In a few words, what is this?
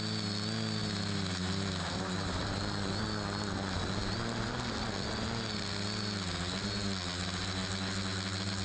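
drone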